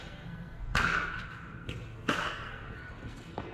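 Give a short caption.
Pickleball rally.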